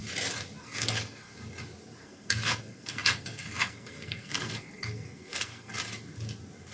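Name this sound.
knife scraping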